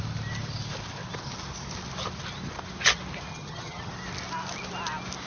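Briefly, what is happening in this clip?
Outdoor ambience of small birds chirping and trilling over a low steady rumble.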